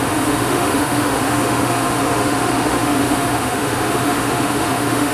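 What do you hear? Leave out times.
Chicken-broth and wine pan sauce at a full boil, bubbling steadily in a skillet, under a steady mechanical hum.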